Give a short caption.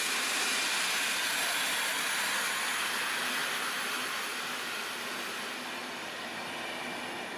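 PKP Intercity passenger coaches rolling steadily past along the platform. Wheels and bogies make a continuous rumble and hiss.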